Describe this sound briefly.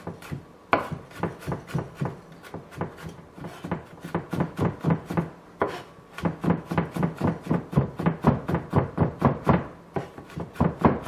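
Kitchen knife mincing fresh garlic on a wooden cutting board: rapid, steady knocks of the blade on the wood.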